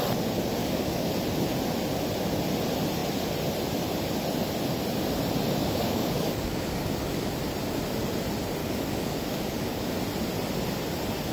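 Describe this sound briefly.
River in flood, a fast torrent of muddy water rushing steadily with a continuous noise.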